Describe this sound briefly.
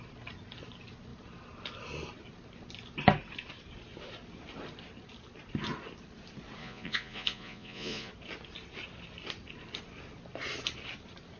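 Close-up eating sounds: chewing, lip smacks and wet mouth clicks, and fingers picking rice and sliced hotdogs off a wooden board.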